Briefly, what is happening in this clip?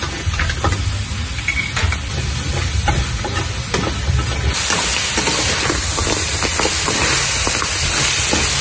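Crabs stir-frying in a steel wok: a metal spatula scrapes and clacks against the pan over a steady sizzle.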